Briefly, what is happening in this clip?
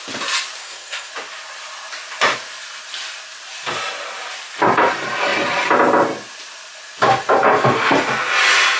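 Pine shelf boards being handled and set onto a wooden frame: scattered wooden knocks and clunks with a few scraping slides.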